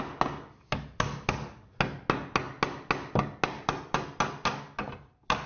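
Ball-peen hammer striking a cold-bent flat steel bar in quick light blows, about four a second, each with a brief metallic ring, with a short pause near the end. The bar's end is being hammered into a scroll against a jig of nails.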